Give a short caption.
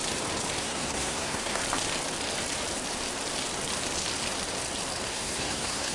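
Steady hiss of rain falling throughout.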